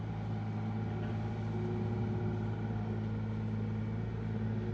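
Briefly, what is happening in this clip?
Excavator's diesel engine running steadily.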